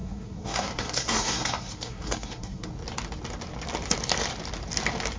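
Crinkly rustling of a bag as folded sheets of scrapbook paper are pulled out of it: a run of irregular crackles that starts just under a second in.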